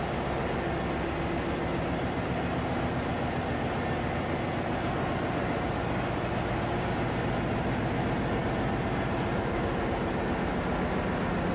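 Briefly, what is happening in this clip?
Steady, dense drone of running machinery in a ship's engine room, with a low hum underneath that holds steady throughout.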